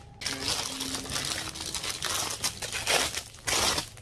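Clear plastic wrapping crinkling and crackling as it is handled around a cardboard box, loudest in bursts about three seconds in and near the end.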